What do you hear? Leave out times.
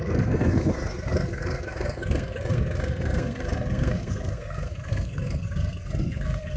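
Mahindra 475 DI tractor's diesel engine running.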